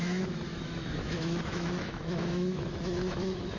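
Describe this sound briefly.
Dirt bike engine revved again and again under the rider, with other motorbikes around and heavy wind noise on the camera microphone at riding speed.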